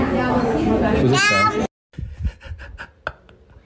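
A person's voice breaking into a short, high-pitched squeal of laughter that rises and falls, then cuts off abruptly. After it come only faint scattered clicks.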